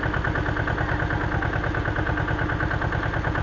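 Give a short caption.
Tractor engine running steadily, driving a PTO screw-cone log splitter, with a steady high whine over the rumble.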